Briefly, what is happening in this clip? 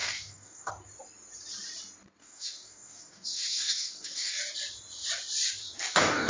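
A steel trowel scrapes and spreads cement mortar over the back of a ceramic wall tile.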